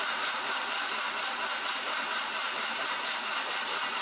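Starter motor cranking a VW AP (EA827) four-cylinder engine steadily, about five beats a second, without the engine catching. The mechanic has checked the spark and suspects the engine is not getting fuel.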